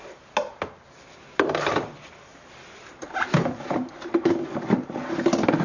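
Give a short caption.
Plastic airbox knocking, creaking and scraping as it is pulled and twisted free of its mounts.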